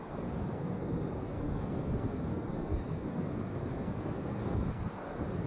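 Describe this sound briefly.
Whitewater rapids rushing and splashing around a packraft, loud and steady, heard from right on the boat.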